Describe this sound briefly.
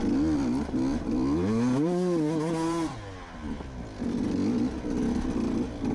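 Sherco 125 dirt bike's engine revving up and down over and over as it is ridden on trail.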